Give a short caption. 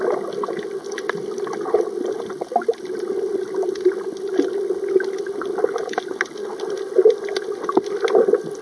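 Muffled water noise picked up by a camera held underwater: a steady low hum with many small clicks and crackles, and a few louder swells of water movement.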